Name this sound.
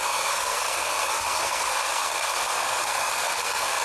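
chainsaw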